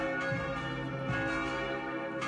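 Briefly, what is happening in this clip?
Church bells pealing continuously, several bells ringing together.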